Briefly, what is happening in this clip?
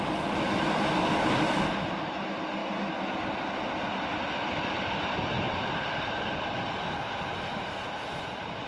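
Rhaetian Railway narrow-gauge train rolling through a tunnel, heard from aboard: wheels on the rails making a loud, steady rumble.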